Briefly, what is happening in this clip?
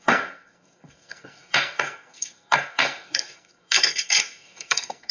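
Clear acrylic card display stands being picked up, moved and set down on a hard tabletop: a series of sharp plastic clacks and rattles, about a dozen in all.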